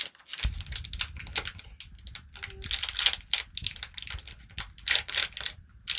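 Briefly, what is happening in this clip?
Plastic toy wrapper crinkling and rustling as a blind-bag packet is handled and torn open, in quick irregular crackles.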